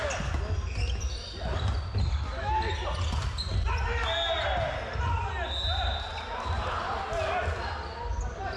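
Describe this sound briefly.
Volleyball being played in a sports hall: players' voices calling out, sharp knocks of the ball being hit and bouncing, and short shoe squeaks on the wooden court, all echoing in the hall.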